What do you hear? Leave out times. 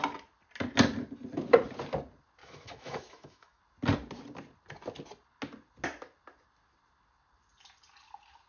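Knocks and clicks of a capsule coffee machine being loaded and a glass mug set under its spout.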